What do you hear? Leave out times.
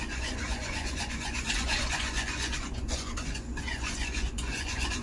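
Wire whisk scraping rapidly and steadily around a pot, beating milk into a thick béchamel (white sauce) roux.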